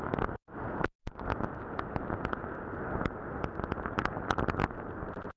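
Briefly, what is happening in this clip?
Cyclone-force wind blasting the camera microphone: a dense rumble full of crackling pops.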